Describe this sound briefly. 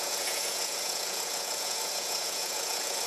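Film projector running steadily: an even motor whir and mechanical rattle with a constant hiss, heard in place of a soundtrack while silent home-movie film is shown.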